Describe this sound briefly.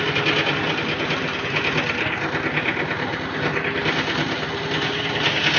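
Engine-driven rice thresher running steadily while rice stalks are fed through it.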